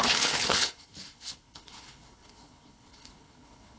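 A deck of tarot cards riffle-shuffled once, a brief fluttering burst lasting under a second, followed by a few soft clicks of the cards being handled.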